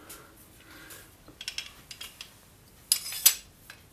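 Metal tools being handled on a workbench: a few faint clinks and taps, then a louder short metallic clatter about three seconds in as a steel sash clamp is picked up.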